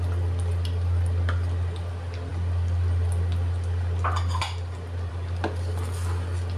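Diced potatoes tipped from a bowl into a wok of thick tomato stew, with clinks and scrapes of the bowl and wooden spatula against the metal pan, a cluster of clinks a little past halfway. A steady low hum runs underneath.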